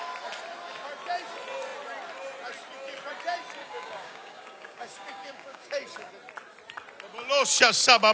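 A congregation praying aloud all at once, many overlapping voices blending into a murmur. Near the end one man's voice rises loudly above them.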